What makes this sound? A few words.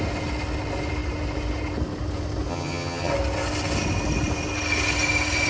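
lathe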